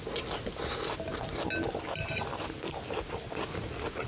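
A person chewing a mouthful of barbecue ranch chicken salad with crisp lettuce, close to the microphone: faint, irregular small crunches and clicks.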